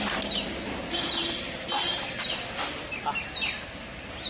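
A bird repeating a short, high chirp that falls in pitch, about once a second, with a few faint scuffs and clicks between the calls.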